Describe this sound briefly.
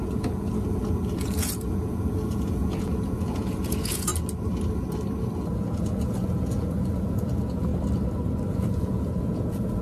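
A metal ladle clinking and scraping against a stainless steel pot while clams are scooped out of the broth.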